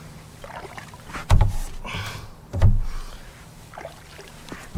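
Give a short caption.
Four dull knocks and thumps on a bass boat's bow and hull, each with a short boomy ring.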